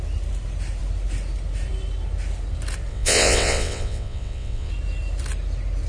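Steady low outdoor rumble, with one short whoosh of noise a little past two and a half seconds in and a few faint clicks.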